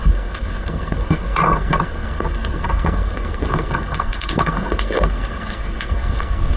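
A knife cuts around the stem of a green bell pepper, and the stem and seed core are then pulled out by hand. The sound is a scatter of short, crisp cracks and snaps from the firm pepper flesh, over a low steady rumble.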